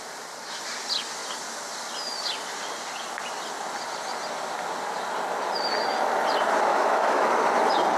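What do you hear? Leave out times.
Outdoor street ambience.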